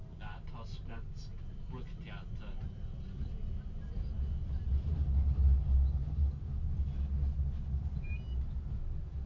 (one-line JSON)
{"title": "vienna, rathausplatz, tram - wien, rathausplatz, strassenbahn", "date": "2008-05-20 23:40:00", "description": "international city scapes - social ambiences and topographic field recordings", "latitude": "48.21", "longitude": "16.36", "altitude": "187", "timezone": "Europe/Berlin"}